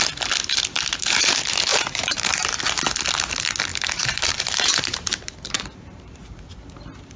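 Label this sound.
card pack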